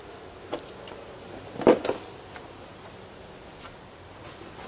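A few brief knocks and clicks, the loudest pair about two seconds in, over faint steady background noise.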